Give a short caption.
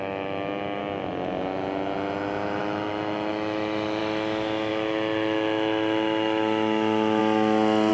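Radio-controlled model airplane in flight, its motor and propeller droning steadily.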